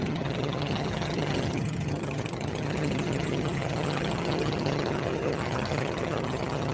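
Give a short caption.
Motorcycle engines running steadily as a column of bikes rides along, heard from a moving motorcycle, with rushing road and wind noise.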